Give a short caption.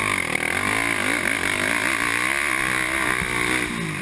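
Honda TRX450R quad's single-cylinder four-stroke engine under race throttle, revving up and down as the rider works the track, with the engine note dropping off briefly a few times. Heard from a helmet camera on the rider.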